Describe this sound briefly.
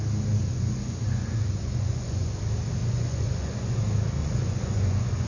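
A tree being pulled over by rope.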